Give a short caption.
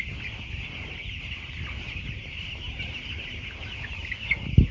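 A large flock of chickens calling continuously, a dense high-pitched chorus of many overlapping cheeps and clucks.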